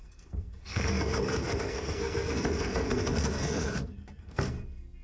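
Cordless drill running steadily under load, boring into the old wooden wall framing; it starts about a second in and stops about three seconds later.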